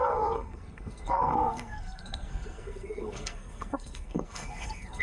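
A chicken in a wire-mesh coop gives two loud squawks in the first two seconds, followed later by a couple of sharp knocks.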